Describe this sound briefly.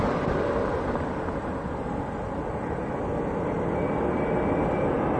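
Four-engined Airbus A340 jet airliner approaching to land: a steady engine rumble and roar growing gradually louder as it comes in.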